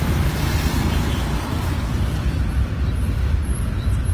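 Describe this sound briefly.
Low engine and road rumble heard from inside a moving car in traffic.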